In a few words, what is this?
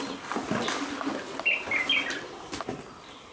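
bird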